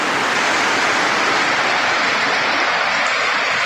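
Rain falling steadily: an even, unbroken hiss of water.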